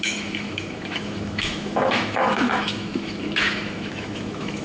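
Metal forks clinking and scraping against food trays a few times, with a faint steady hum underneath.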